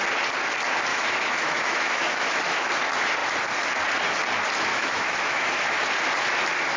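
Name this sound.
audience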